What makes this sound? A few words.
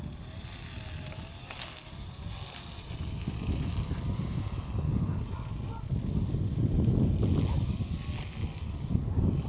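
wind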